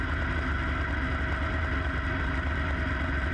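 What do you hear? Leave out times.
Quarter midget race car's small single-cylinder engine running steadily at racing speed, heard from on board the car, with little change in pitch through the laps.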